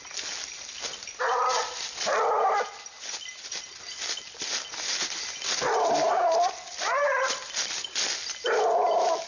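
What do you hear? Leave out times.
Basset bleu de Gascogne hounds giving tongue on a hare's scent.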